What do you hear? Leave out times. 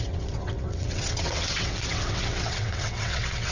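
Plastic shrink-wrap crinkling as it is pulled off a tin watercolor paint set.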